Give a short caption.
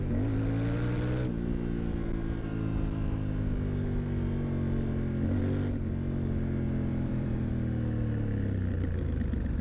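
Yamaha Ténéré 700's parallel-twin engine on the move.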